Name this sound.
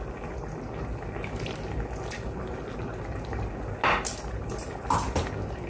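tongs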